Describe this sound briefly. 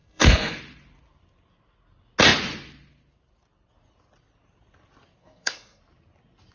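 Three .22 LR rifle shots, fired with expanding hollow-point rounds into a car windshield.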